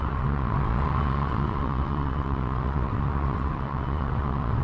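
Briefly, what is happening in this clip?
Steady outdoor background noise: a low wind rumble on the microphone over a constant distant traffic hum.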